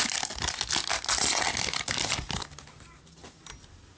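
A foil Yu-Gi-Oh! booster pack wrapper being torn open and crinkled by hand, with dense crackling for about two and a half seconds. Then only a few faint ticks as the cards are handled.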